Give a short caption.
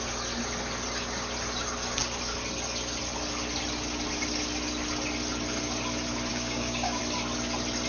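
Aquarium filter and air bubbler running: a steady bubbling, trickling water sound with a low steady hum underneath.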